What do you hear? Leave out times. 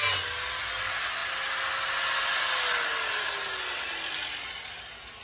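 Angle grinder with a cutting disc cutting a slot into an old steel hand saw blade.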